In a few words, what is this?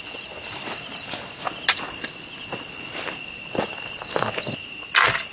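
air rifle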